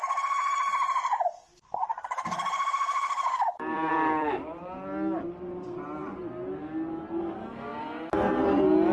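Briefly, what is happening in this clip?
Farm animals calling in a run of short separate clips: two long high calls.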